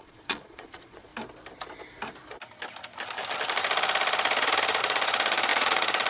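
Single-needle home embroidery machine stitching a placement outline through cork and tearaway stabilizer. A few light clicks come first; about two and a half seconds in, a fast, even stitching rhythm starts and runs steadily, the footage sped up from real time.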